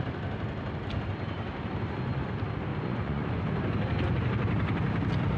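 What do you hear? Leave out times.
Street traffic in a busy town lane: cars, auto-rickshaws and motorcycles passing at low speed.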